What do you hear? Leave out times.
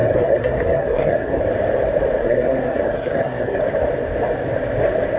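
Underwater swimming-pool ambience heard through a submerged camera housing: a steady, muffled hum and hiss with faint clicks and a few low thumps.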